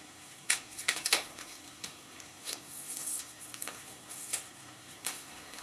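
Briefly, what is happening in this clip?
Pre-cut card pieces being pressed out of a die-cut cardboard sheet and handled: irregular crisp snaps, clicks and paper rustling.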